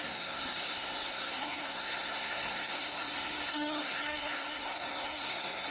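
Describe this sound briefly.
Door-lock side-drilling CNC machine at work: its spindle motor runs at high speed with a steady whine over a dense hiss while it drills the lock holes into the edge of a wooden door.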